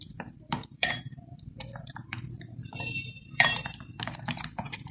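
Chopsticks stirring a runny flour, water and egg batter in a ceramic bowl, clicking and tapping irregularly against the bowl, faint, over a low steady hum.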